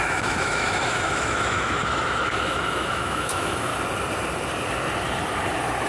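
Water slide run-out pouring a steady stream of water into the pool, a constant rushing splash.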